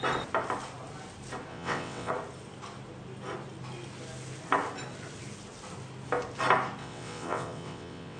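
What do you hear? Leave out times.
Bare hands mixing and kneading a moist mixture of soaked bread, minced raw chicken and breadcrumbs in a ceramic bowl.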